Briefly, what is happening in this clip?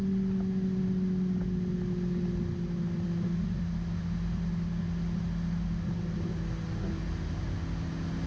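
Ferrari 458 Italia's V8 engine heard from inside the cabin at highway cruise, over tyre and road rumble.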